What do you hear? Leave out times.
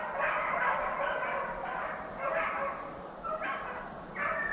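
A pack of beagles baying together, many voices overlapping continuously: hounds in full cry running a rabbit.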